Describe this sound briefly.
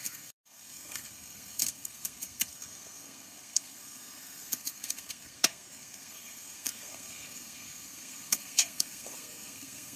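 Wood fire crackling under a cooking pot: irregular sharp snaps over a steady low hiss.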